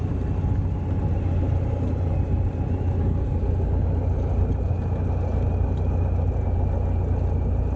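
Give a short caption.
Piper PA-28 Cherokee's piston engine and propeller running at a steady, even pitch, heard from inside the small aircraft's cabin while it moves along the runway.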